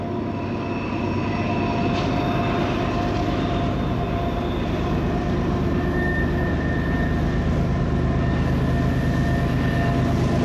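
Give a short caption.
Diesel locomotive air horn sounding three blasts (long, short, long) over the steady running of a train. The train keeps running and grows a little louder after the horn stops.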